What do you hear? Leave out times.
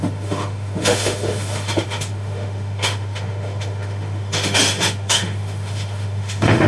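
Kitchen handling sounds.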